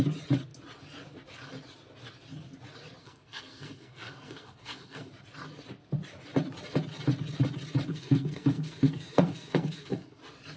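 A spatula stirring hot soapy water in a plastic basin. The soap is fully dissolved and the liquid sloshes and swishes with each stroke. The strokes come in a rhythm of about three a second, fainter in the middle and stronger again near the end.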